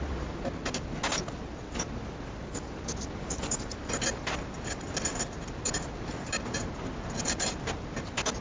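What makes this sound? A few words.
handling noise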